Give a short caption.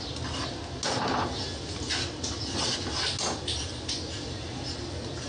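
A spatula stirring and scraping a thick, wet milk-powder and sugar mixture in a frying pan, with steady scrapes and knocks against the pan.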